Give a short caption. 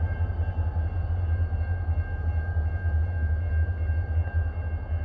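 Freight train rumbling through a road crossing behind two BNSF diesel locomotives, the sound slowly fading as the engines move away.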